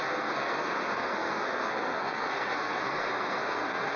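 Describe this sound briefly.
Wind rushing over the microphone of a camera mounted on a moving Yamaha WR250X motorcycle.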